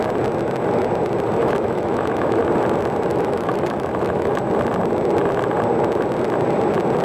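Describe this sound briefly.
Steady tyre and wind noise heard inside a car cruising at highway speed.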